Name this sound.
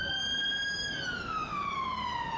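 siren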